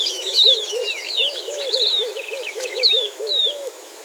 Soundscapes > Nature
Birds Bontebok NP South Africa
Diverse birdsong in the early afternoon near the Breede River in Bontebok National Park, Swellendam, South Africa. Recorded with Clippy Em272s on 20 January 2025.
birds, nature